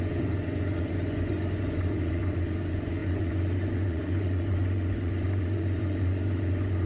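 Car engine with no exhaust system running at steady revs, a loud, even drone heard from inside the cabin with the window down. Near the end a car alarm starts warbling.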